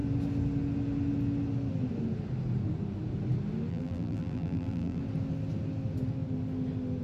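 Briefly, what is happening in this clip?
City bus running, heard from inside the passenger cabin: a steady low hum with a whine from the engine and drivetrain.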